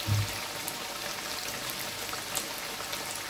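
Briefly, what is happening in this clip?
Breadfruit slices deep-frying in oil in a stainless steel pot: a steady sizzle with many small crackles and pops.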